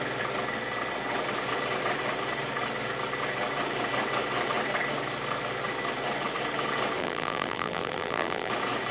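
Benchtop milling machine running with an end mill cutting a slot into a metal block: a steady, loud motor and spindle sound mixed with the noise of the cut, starting abruptly at the outset and holding even throughout.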